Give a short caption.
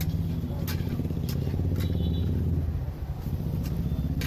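Metal spatula clicking and scraping against an aluminium frying pan as a bread omelette is turned in ghee, over a loud, steady low rumble.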